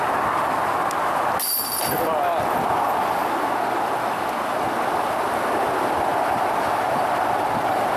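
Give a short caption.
Strong, steady wind noise throughout.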